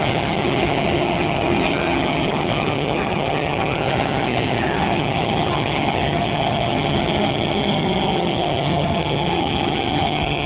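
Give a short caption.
Osaka Metro subway train running alongside the platform.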